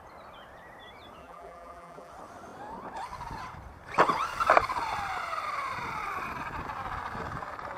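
FS Racing 1/10 scale brushless monster truck driving on dirt, its electric motor whining up and down in pitch with the throttle. Two sharp knocks come about four and four and a half seconds in as it lands a jump, followed by a long falling whine as it slows.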